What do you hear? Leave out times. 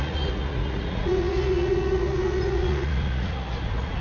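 Kawasaki Ninja ZX-10R's inline-four engine revving up and down as it rides through traffic.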